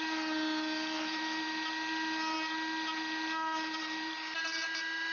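Small handheld rotary tool running with a steady whine as it grinds down fiberglass on a fender around tucked-in wires. It starts just after the beginning.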